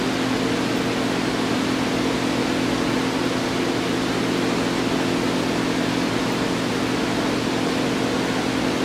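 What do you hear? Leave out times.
Hardinge HLV-H toolroom lathe running: a loud, steady machine hum made of several even tones, unchanging throughout.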